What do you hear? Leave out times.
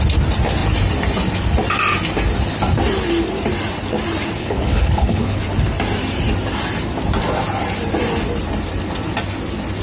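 Thick masala gravy bubbling and sizzling in a nonstick kadhai while a spatula stirs it, with scattered scrapes and taps against the pan.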